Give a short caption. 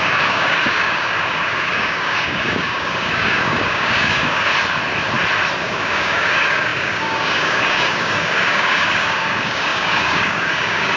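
Boeing 737-800's CFM56 turbofan engines at taxi power: a steady jet rush and whine that holds even as the airliner taxis in.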